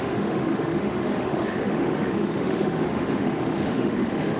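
Steady, loud rumbling background noise with no clear events.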